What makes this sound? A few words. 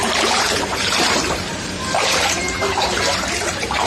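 water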